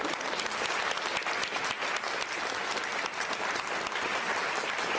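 Audience applauding, many hands clapping at an even level.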